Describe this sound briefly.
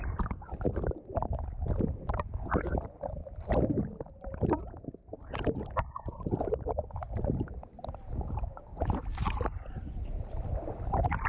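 Seawater sloshing and splashing against an action camera at the surface, with irregular knocks and surges and a heavy low rumble.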